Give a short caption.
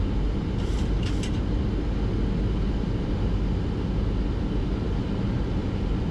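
Steady flight-deck noise of a Boeing 737-800 on approach at about 160 knots with flaps 15: a constant rush of airflow and engine sound, heaviest in the low end.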